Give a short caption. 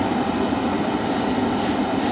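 Harder & Steenbeck Infinity airbrush hissing in about five short bursts.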